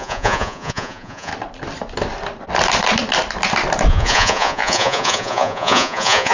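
Stiff clear plastic of an action-figure blister pack and its cardboard backing crinkling and crackling as the pack is torn open and the figure pulled from its plastic tray, with rapid irregular clicks and rustles that get busier about two and a half seconds in. A soft low thump comes about halfway through.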